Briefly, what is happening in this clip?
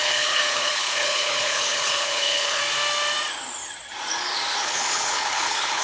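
Corded electric drill boring into a concrete wall, running steadily with a motor whine.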